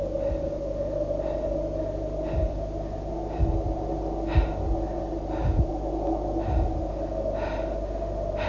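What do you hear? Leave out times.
A steady, slowly wavering eerie drone runs under short sharp breaths from a gagged puppet sailor.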